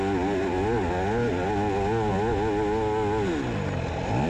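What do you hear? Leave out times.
Husqvarna FC250 four-stroke single-cylinder motocross engine, heard on board from a GoPro as the bike is ridden hard around a track. Its pitch climbs and drops over and over as the throttle is opened and closed.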